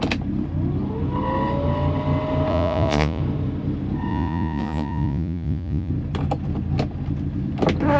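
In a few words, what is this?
car engine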